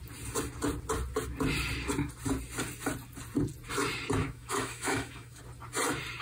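A fork scraping and tapping against a wooden pastry board as it whisks eggs into a well of flour, in short irregular strokes about two a second.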